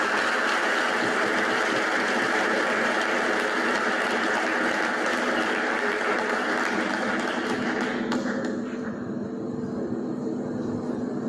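Audience applauding, a dense clatter of many hands clapping that thins out about eight and a half seconds in.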